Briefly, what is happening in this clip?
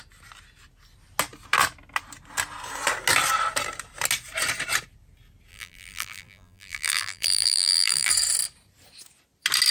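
Plastic toy clicks, knocks and clatter as a foam-ball air popper gun and a light-up toy sword are handled and knocked about on a wooden floor. The sounds come in short bursts with gaps, and two longer, busier stretches carry a steady high tone.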